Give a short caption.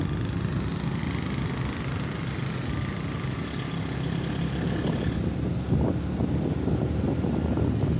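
Motorcycle engine running steadily while riding, with tyre noise on the wet road.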